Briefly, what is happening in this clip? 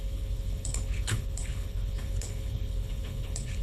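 Computer mouse clicks, about half a dozen single clicks at uneven spacing over a steady low electrical hum.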